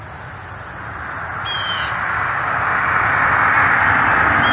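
A steady, high-pitched trill of insects, with two short high chirps. From about halfway through, a vehicle on the nearby road is heard approaching, its noise growing steadily louder until it is the loudest sound.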